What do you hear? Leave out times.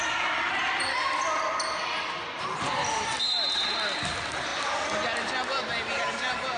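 A basketball dribbled and bouncing on a hardwood gym floor, with repeated low thuds echoing in the large hall under many overlapping voices of players and spectators.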